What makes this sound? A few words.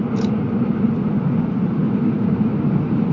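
train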